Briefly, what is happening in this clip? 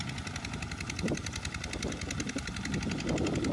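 Single-cylinder diesel engine of a two-wheel walking tractor chugging rapidly and steadily under load as it hauls a loaded rice cart through deep mud.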